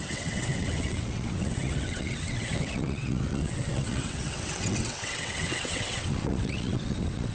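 Wind buffeting the microphone with a heavy fluttering rumble, over the thin high whine of an RC rock crawler's electric motor and gears, which comes and goes twice and rises in pitch as it speeds up near the end.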